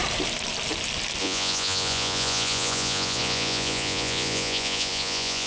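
Roast chicken and potatoes sizzling faintly in a hot cast-iron skillet fresh from the oven: a soft steady hiss with scattered small crackles.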